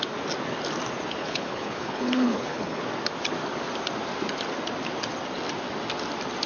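Crisp crunching clicks of roasted crickets being bitten and chewed, scattered irregularly over a steady hiss, with a short low "mmm" of tasting about two seconds in.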